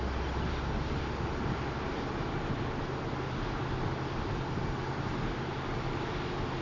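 Mercedes-Benz W110 fintail saloon driving at a steady speed: a low, steady engine hum under even road noise.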